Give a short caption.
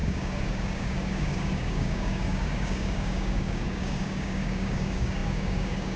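Steady mechanical drone with a constant low hum, unchanging in level.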